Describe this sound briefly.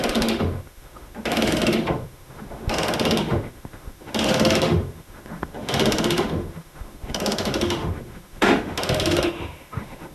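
Greenlee Slug-Buster knockout punch being cranked through a steel electrical panel wall with a wrench on its drive bolt.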